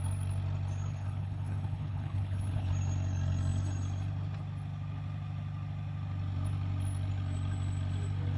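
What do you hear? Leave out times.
Diesel engine of a small Komatsu crawler bulldozer running steadily as it pushes soil and rocks with its blade.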